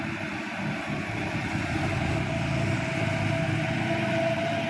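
Mitsubishi Fuso truck's diesel engine pulling a load up a dirt incline. It is a steady low drone that slowly grows louder as the truck comes closer, with a steady whine above it that strengthens in the second half.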